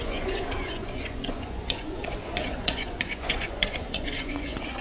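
Small wire whisk beating raw egg in a ceramic plate: faint, irregular clicks and taps of the wires against the plate.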